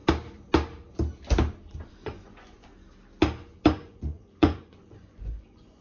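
Stone pestle pounding garlic in a heavy stone mortar. About eight irregular knocks come over five seconds, with a pause partway through.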